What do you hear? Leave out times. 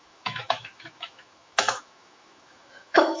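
Computer keyboard keystrokes, a few scattered clicks.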